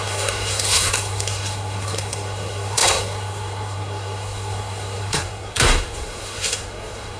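A cake tin is set onto a metal oven rack with a few light clinks and knocks over a steady low hum from the open, preheated oven. The oven door then shuts with a loud bang about five and a half seconds in, and the hum is quieter after it.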